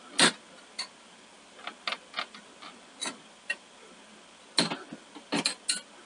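Scattered small clicks and ticks from the metal and plastic parts of a Sony SL-C9 Betamax front-loading mechanism being worked by hand, as a trapped part is prodded to free it. A sharper click comes about half a second in, with small clusters of clicks around two and five seconds in.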